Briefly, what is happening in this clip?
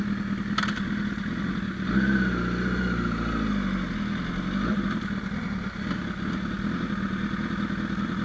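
Honda CBR1000RR Fireblade's inline-four engine idling steadily at a standstill.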